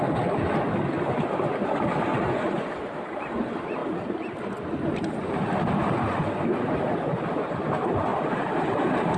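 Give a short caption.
Sea waves washing against shore rocks, with wind buffeting the microphone.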